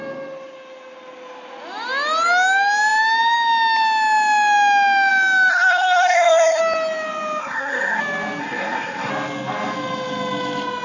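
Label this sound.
siren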